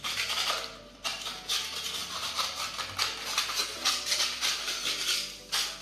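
A putty knife scraping flaking paint and putty off a damp-damaged wall in repeated, uneven strokes.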